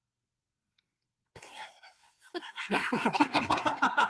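Silence, then about a second and a half in a man starts laughing: a breathy start, then loud, quick, rhythmic laughter.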